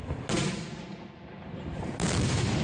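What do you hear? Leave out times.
Aerial firework shells bursting overhead: about a dozen sharp booms at uneven intervals, each ringing out in a long echo.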